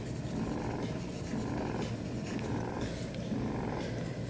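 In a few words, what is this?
cat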